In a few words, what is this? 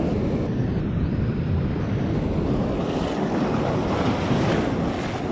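surf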